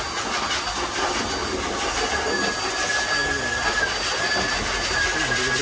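Pet blow dryer running steadily, a loud rushing hiss of air with a thin steady whine from its motor.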